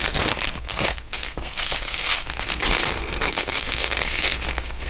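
Sheets of planner stickers rustling and crinkling as they are shuffled through by hand, in a run of quick, irregular rustles.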